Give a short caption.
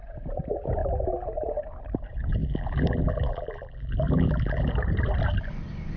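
Muffled gurgling and bubbling of a snorkeler breathing through a snorkel, heard under water through a mask-mounted action camera.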